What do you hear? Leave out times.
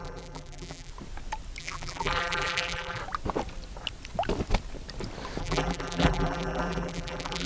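Water sloshing and pouring off a landing net as a large carp is lifted out of the water, in irregular swells, with scattered knocks and rustles of the net and gear against an inflatable boat.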